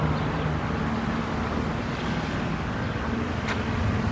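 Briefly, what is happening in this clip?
Steady outdoor ambience.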